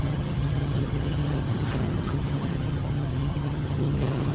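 Freight train of high-sided box wagons rolling past at speed: a steady, even rumble of wheels on rail, with a few faint clicks.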